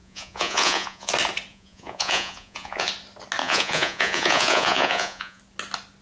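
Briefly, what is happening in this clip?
Crinkling and light clicking of a plastic squeeze pouch of baby food and a plastic spoon being handled, in short scattered bursts.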